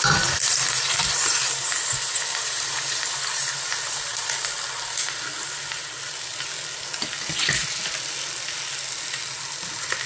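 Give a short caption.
Sun-dried snakehead fish frying in shallow oil in a pan: a faint, steady sizzle that slowly dies down, with a few sharp clicks as chopsticks turn the fish and lift it out.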